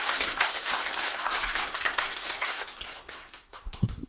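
Small audience applauding after a talk, the clapping fading out about three and a half seconds in. Near the end come a few loud low thumps from the handheld microphone being handled.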